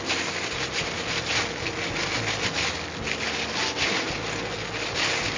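Clear plastic glove crinkling and rustling as a hand squeezes and packs mashed, spiced tempe into balls, a dense run of small crackles. A faint steady hum sits underneath.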